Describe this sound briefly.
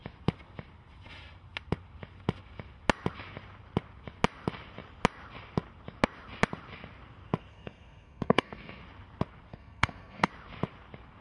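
Celtic Fireworks 'The Tardis', a 126-shot single-ignition firework cake, firing.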